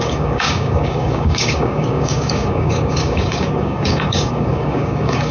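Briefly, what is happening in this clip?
Baseball trading cards being handled and sorted by hand: faint scattered clicks and rustles of card stock.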